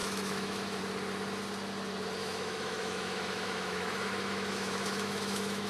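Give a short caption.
Valtra road-rail tractor running a flail mulcher head on a hydraulic side-arm, chopping through brush and undergrowth. A steady machine hum sits under continuous crackling and splintering of shredded stems.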